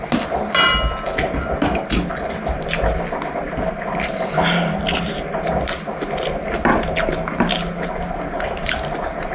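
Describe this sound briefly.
Someone eating with the fingers from metal food containers: scattered light clicks and taps of hands and food against the containers, with soft chewing and mouth sounds.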